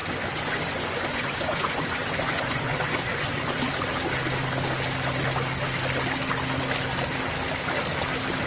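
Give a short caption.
Steady rushing noise.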